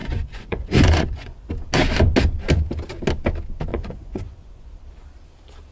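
OSB plywood boards knocking and scraping against each other as a loose board is set into a plywood box frame: a run of wooden knocks and rubbing, loudest about one and two seconds in, dying away after about four seconds.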